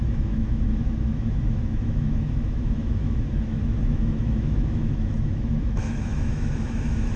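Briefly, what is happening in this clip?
Steady rush of air around a glider's cockpit on final approach and landing, heavy in the low end.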